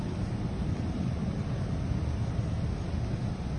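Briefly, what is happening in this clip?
Steady low rumble of wind buffeting the microphone from a vehicle moving along a flooded street, with an even hiss of water over it.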